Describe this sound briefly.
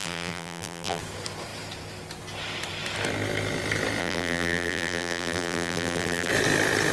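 HO scale model diesel locomotives running on the layout, including the Auscision B class.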